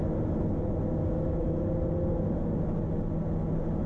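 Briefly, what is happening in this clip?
Proton Wira 1.6 XLi's 4G92P four-cylinder engine running under way, a steady hum mixed with road noise. The engine note creeps up slowly a few times as the car gathers speed.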